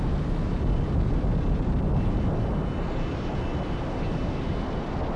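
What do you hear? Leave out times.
Wind buffeting the microphone with a steady road rumble, as when moving fast along a street on skates.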